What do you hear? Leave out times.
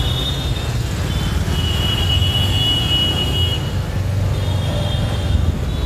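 City street traffic: a steady rumble of engines and road noise.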